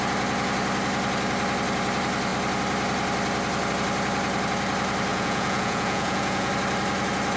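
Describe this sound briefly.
Diesel engine of a popopo riverboat running steadily under way, a constant even beat with no change in speed, heard from on board the wooden boat.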